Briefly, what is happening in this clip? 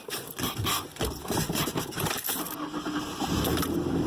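Sharp clicks and rattles as a seatbelt is fastened in a pickup's cab.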